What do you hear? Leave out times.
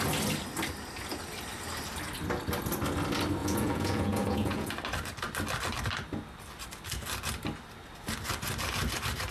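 Garlic cloves being rubbed back and forth on a grater: a rapid, rasping run of scraping strokes.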